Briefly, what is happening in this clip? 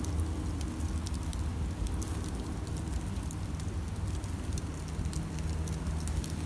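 Wood campfire crackling, with many sharp scattered pops over a low steady rumble.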